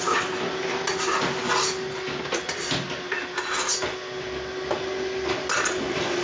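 Plastic bowl scraper scraping dough out of a stainless steel stand-mixer bowl, with irregular scrapes and light knocks against the metal. Two sharper clanks of the steel bowl come near the end.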